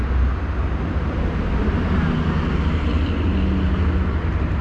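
Steady toll-road traffic: a deep rumble with tyre hiss, swelling a little between about two and four seconds in as a vehicle passes.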